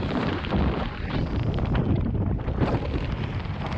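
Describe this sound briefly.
Wind buffeting the microphone during parachute canopy flight: a loud, steady rush with rapid, irregular flutter.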